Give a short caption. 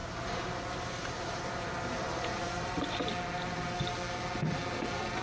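A steady buzzing hum runs under a few sharp knocks.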